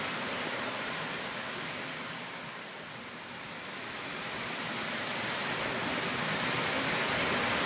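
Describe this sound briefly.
Water pouring from wall spouts into fountain basins, a steady rushing splash.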